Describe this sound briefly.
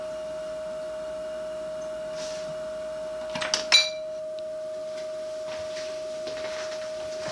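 A steady single-pitched tone drones without a break: the unexplained sound being searched for.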